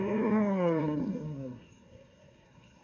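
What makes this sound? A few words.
cow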